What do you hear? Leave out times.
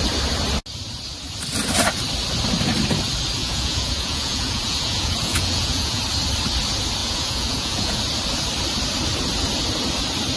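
Steady outdoor background hiss with no clear single source.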